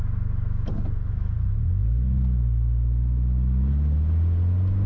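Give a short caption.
Flat-four engine of a BRZ/FR-S/86 sports coupe with a manual gearbox, heard from inside the cabin.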